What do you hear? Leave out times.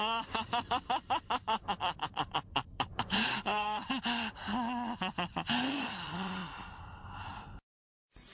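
A man's maniacal laughter from an anime soundtrack.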